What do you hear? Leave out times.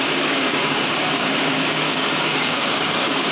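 Horizontal band sawmill running, a steady loud high-pitched whine over a hiss from the blade and its drive.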